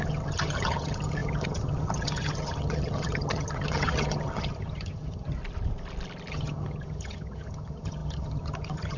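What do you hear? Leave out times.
Outrigger fishing boat's motor running steadily, with water splashing against the hull and scattered knocks of gear on the boat.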